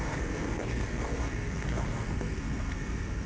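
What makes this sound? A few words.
dog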